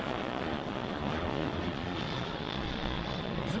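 Twin-engine jet airliner flying overhead: a loud, steady rush of jet engine noise. A thin high whine joins about halfway through.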